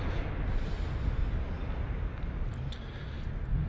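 Low, steady rumble of a 2009 Mini Cooper S John Cooper Works' turbocharged four-cylinder engine idling, mixed with wind buffeting the microphone.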